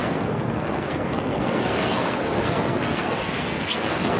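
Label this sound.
skiing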